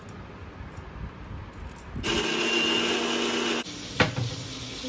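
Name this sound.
mixer grinder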